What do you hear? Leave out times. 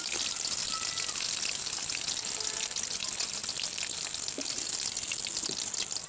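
Cooking oil sizzling in a large aluminium karai: first fish pieces frying with a crackly hiss and small pops.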